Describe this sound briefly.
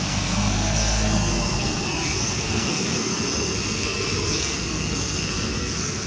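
Outdoor ambience: a steady background hiss.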